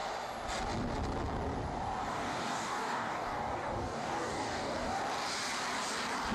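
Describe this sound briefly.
Loud, steady engine noise from vehicles running on the speedway floor, with no breaks.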